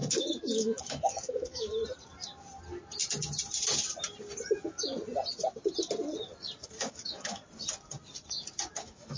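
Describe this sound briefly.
Pigeons cooing, with about five brief bursts of wing flapping as birds take off or land. Short high bird chirps run throughout.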